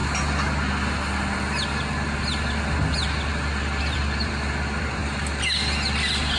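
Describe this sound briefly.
Suburban background: a steady low hum of distant traffic.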